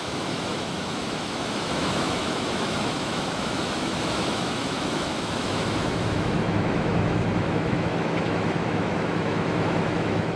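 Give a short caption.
Steady rushing roar of the Stigfossen waterfall and its spray.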